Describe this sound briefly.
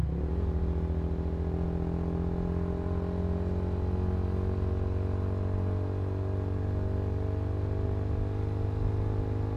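Suzuki GSX-R150 single-cylinder engine pulling steadily in gear, its pitch rising slowly as the bike gathers speed, over a steady low rumble.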